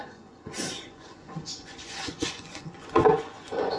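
Handling a glass vase while cleaning it: a few faint short spray-bottle hisses, then one loud knock of the glass about three seconds in, followed by steady rubbing on the glass.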